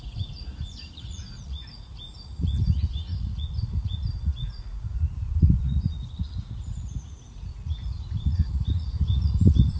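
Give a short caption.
Small birds singing.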